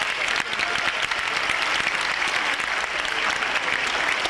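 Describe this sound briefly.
Large arena crowd applauding steadily, a dense unbroken clapping, with faint voices underneath.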